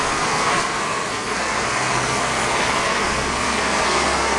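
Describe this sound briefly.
Heavy rain pouring down in a severe thunderstorm, with thunder rumbling.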